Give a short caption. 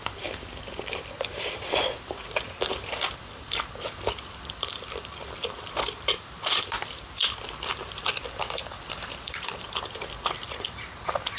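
Close-miked chewing of a mouthful of food, with irregular sharp clicks and smacks from the mouth.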